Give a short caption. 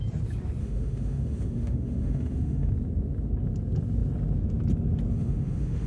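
Steady low rumble of a car's engine and tyres, heard from inside the cabin while driving on a snow-covered road.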